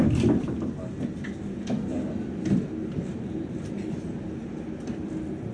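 Interior of a Tatra T3 tram standing still: a steady low rumble with scattered light clicks, and a steady low hum that sets in near the end.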